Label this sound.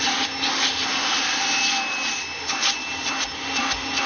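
vacuum cleaner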